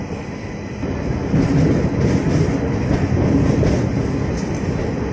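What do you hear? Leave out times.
Amaravati Express passenger train running along the track, heard from on board.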